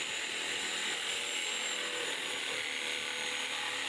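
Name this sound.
reciprocating saw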